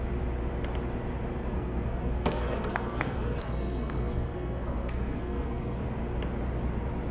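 Table tennis rally: the ball clicking off the paddles and the table in sharp, irregular ticks, about one or two a second. A steady low hum runs underneath.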